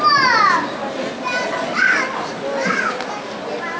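Children's voices at play: one loud, high squeal that falls in pitch in the first second, then a few shorter high calls.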